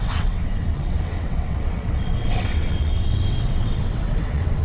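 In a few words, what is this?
air rifle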